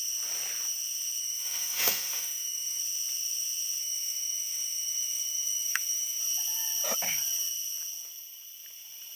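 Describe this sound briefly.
Steady high-pitched insect chorus holding several even tones, with a few sharp clicks over it.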